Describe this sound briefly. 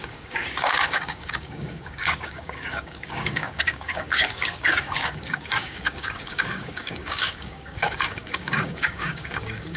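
Giant panda biting and chewing a fresh bamboo shoot: irregular crisp crunches and chewing clicks.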